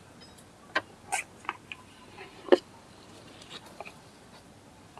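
A handful of short, sharp clicks and knocks, the loudest about two and a half seconds in, over a quiet background.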